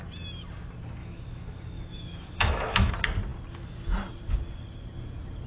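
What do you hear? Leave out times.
A door being worked by hand: light clicks from the knob, a short high squeak.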